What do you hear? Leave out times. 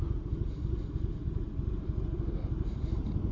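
V-twin cruiser motorcycle engine under way. Its pitch rises several times as it pulls through the gears and falls as the bike slows.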